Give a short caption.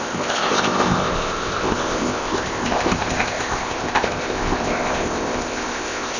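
Small sea waves lapping and washing in shallow water, a steady wash of noise.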